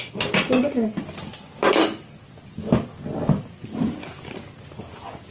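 Plates, a pot and a serving spoon clinking and knocking as food is dished out: about six sharp strikes, the loudest a little over one and a half seconds in.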